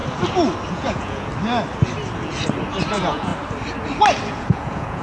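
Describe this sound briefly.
Outdoor training-pitch ambience: faint children's voices and calls in the distance, with scattered sharp knocks.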